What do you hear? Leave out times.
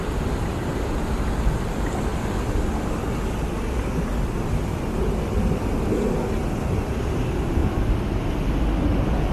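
Steady city ambience: a continuous hum of road traffic with low rumble.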